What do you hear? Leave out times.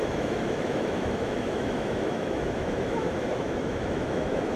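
Whitewater river rapids rushing and churning steadily around a raft.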